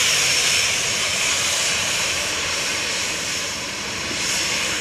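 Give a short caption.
Cessna 510 Citation Mustang's twin Pratt & Whitney PW615F turbofan engines at taxi power: a steady high whine over a rushing hiss.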